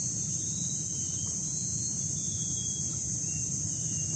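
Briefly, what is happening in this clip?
Steady high-pitched insect drone.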